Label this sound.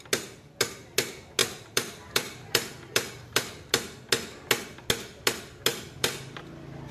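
hammer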